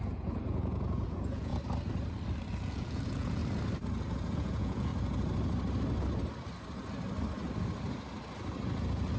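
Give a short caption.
Chopper motorcycle engines running, idling and revving as the bikes ride off, the exhaust note rising and falling and changing abruptly several times.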